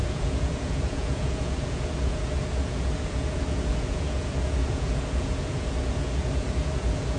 Ben Champion 001 EmptyDormRoom
Empty Dorm Room
Empty, Room